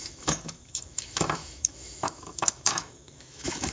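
Small metal hand tools, sockets and driver bits, clinking against each other as they are put back into a tool bag: a string of about eight sharp clinks, a few ringing briefly.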